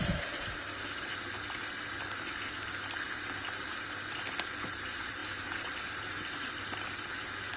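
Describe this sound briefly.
Tarhana soup simmering in a stainless-steel pot as a wooden spoon stirs it: a steady bubbling hiss.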